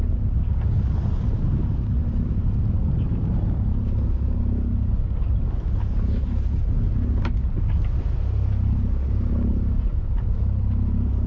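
Strong wind buffeting the microphone as a steady low rumble, over the rush of steep waves against a sailing yacht's hull in 20–25 knots of wind. A single sharp knock about seven seconds in.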